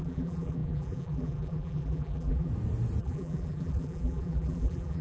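Car driving at a steady speed: a constant low rumble of engine and tyre noise on the road.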